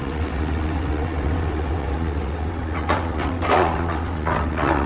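Cat 320D hydraulic excavator's diesel engine running steadily, with a few sharp scrapes and clunks of the bucket working the soil in the second half, the loudest about three and a half seconds in.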